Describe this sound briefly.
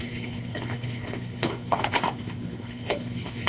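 A spoon stirring a glue and food-colouring slime mixture in a plastic tub, making irregular small clicks and taps, over a steady low hum.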